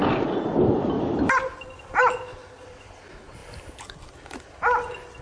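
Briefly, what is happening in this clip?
Hunting dogs barking, six short sharp barks at uneven intervals.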